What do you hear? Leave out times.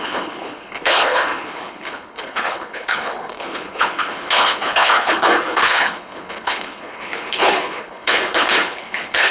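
Irregular clinks, knocks and rattles of hand tools and metal hardware being handled and sorted through.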